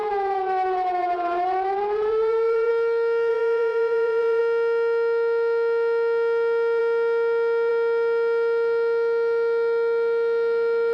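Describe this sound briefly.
Tornado warning siren sounding a loud, steady wail as a tornado warning.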